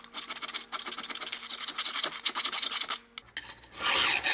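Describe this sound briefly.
Steel being hand-filed in a bench vise: bursts of rasping file strokes, after some light clinks and knocks of metal parts being handled.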